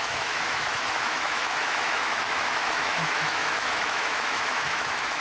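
Large audience applauding: dense, steady clapping that swells in at the start and holds.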